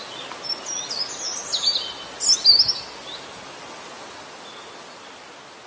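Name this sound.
songbird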